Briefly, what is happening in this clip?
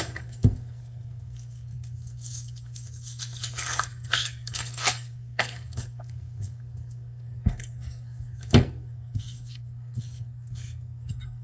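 Dry papery skin of a red onion being peeled and torn off by hand, in several crackling stretches, with scattered sharp knocks on a wooden chopping block.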